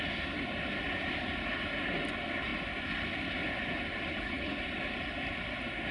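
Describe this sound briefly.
Distant diesel engines of LDE2100 (060-DA) locomotives running under load, a steady drone with a high, even whine, as the freight train approaches unseen.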